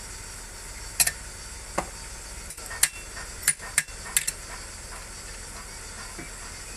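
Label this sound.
engine parts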